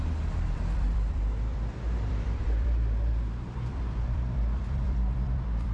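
Street traffic: a motor vehicle engine running with a low steady hum over road noise.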